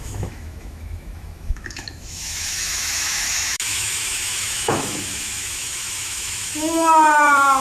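Baking soda and vinegar volcano fizzing with a steady hiss from about two seconds in as the foam erupts. Around seven seconds in, and again at the end, a child lets out a long drawn-out exclamation.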